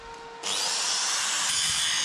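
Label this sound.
angle grinder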